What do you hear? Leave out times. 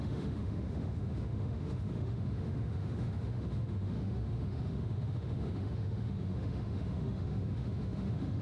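Embraer E190 airliner's twin turbofan engines at takeoff power, heard from inside the cabin as a steady low rumble, with the jet rolling and gathering speed down the runway.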